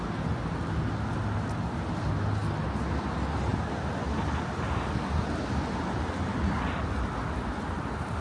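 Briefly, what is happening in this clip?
Road traffic.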